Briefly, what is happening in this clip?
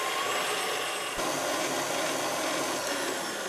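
KitchenAid stand mixer running steadily, its wire whisk whipping egg whites in a stainless steel bowl toward stiff peaks.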